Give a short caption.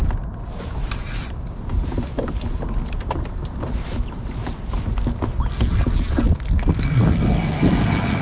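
Wind buffeting the microphone over water lapping against a plastic kayak hull, with scattered clicks and creaks from the kayak's gear.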